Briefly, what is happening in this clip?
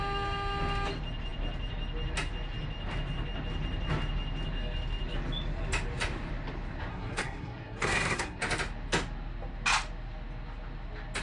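A train running slowly with a steady low rumble.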